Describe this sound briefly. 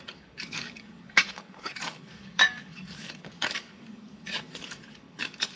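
A small metal shovel digging into a stone fire ring.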